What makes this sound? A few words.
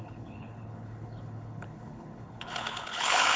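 rotary hammer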